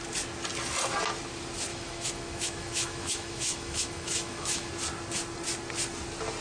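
Light brush strokes of liquid grit hockey tape being painted onto the taped blade of a hockey stick: quick scratchy strokes, about three a second, with two louder ones about a second in, over a faint steady hum.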